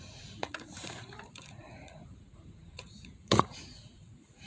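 Handling noises: a few soft clicks and taps, then one sharp knock about three and a half seconds in.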